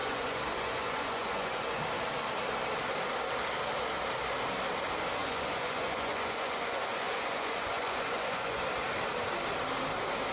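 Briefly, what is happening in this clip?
Hand-held hair dryer blowing warm air through a soft bonnet dryer attachment over wet hair.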